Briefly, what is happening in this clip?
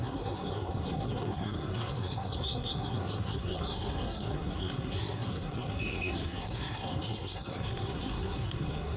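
Small birds chirping and singing continuously over a steady low background rush.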